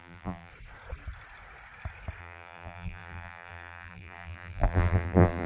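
Footsteps and rustling on forest-floor leaf litter: a few scattered light clicks, then louder irregular crunching steps from about four and a half seconds in. A steady high-pitched chorus of night insects runs underneath.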